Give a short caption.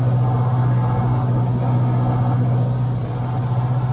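John Deere 410 backhoe loader's diesel engine running steadily under way, heard from the operator's seat as a continuous low drone.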